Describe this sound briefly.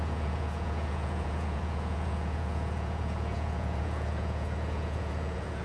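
Transit bus at freeway cruising speed, heard from inside the passenger cabin: the steady drone of its Detroit Diesel Series 50 EGR engine mixed with road and tyre noise.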